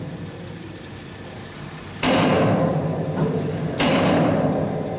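Dump truck unloading with its box raised, the engine running underneath. Two heavy thuds land about two seconds and four seconds in, each trailing off in a rumble, as the load shifts and drops out of the box.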